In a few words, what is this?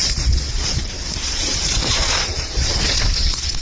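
footsteps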